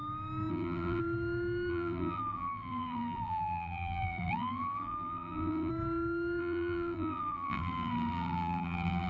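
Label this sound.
police siren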